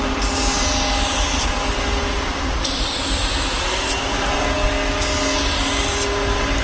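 Aerosol spray-paint can spraying in three bursts of about a second each, over a steady low rumble.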